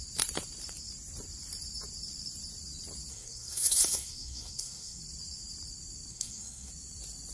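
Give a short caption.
A steady, high-pitched chorus of insects (crickets) trilling without a break. Over it come a few brief knocks and rustles from footsteps in rubber boots on grass and dry palm fronds.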